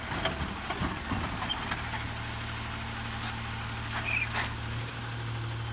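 2009 Autocar Autoreach side-loading garbage truck running steadily while its automated arm sets an emptied cart down and pulls back, with clattering knocks in the first second and a half and a couple more clanks about four and a half seconds in.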